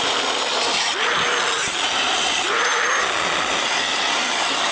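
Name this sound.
angle grinder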